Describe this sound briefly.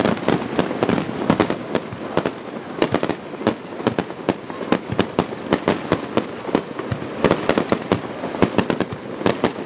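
Fireworks display.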